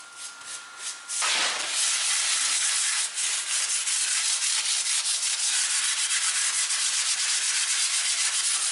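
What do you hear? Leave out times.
Hand-worked rubbing strokes over black-finished wooden chair parts: a dense, hissing rub made of many quick back-and-forth strokes.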